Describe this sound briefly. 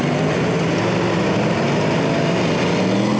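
Aprilia RSV4 RF's V4 engine accelerating hard from a stop, its note climbing in pitch in long rising pulls, with wind noise over it.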